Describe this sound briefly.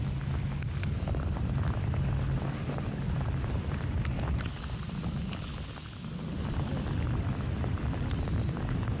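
Steady rain falling, with many sharp ticks of drops striking close by over a low rumble.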